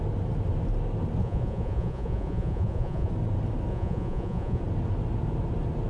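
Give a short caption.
A car driving along a highway: steady low road and engine rumble.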